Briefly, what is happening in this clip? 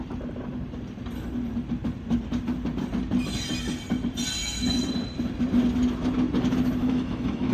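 Class 73 locomotive's diesel engine running with a steady hum as the train moves off slowly.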